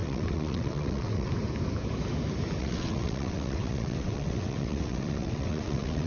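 Steady low rumble of wind buffeting the microphone over rushing water, with a few faint ticks in the first half.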